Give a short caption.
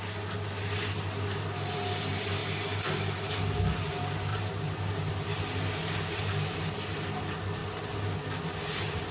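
A steady low mechanical hum.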